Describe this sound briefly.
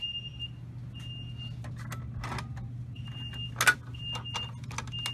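Fire alarm sounder beeping a high tone in the temporal-3 evacuation pattern.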